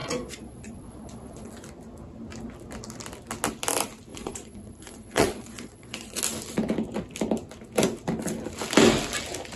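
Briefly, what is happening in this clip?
A mail-order package being opened by hand: irregular tearing and crinkling of the packing material.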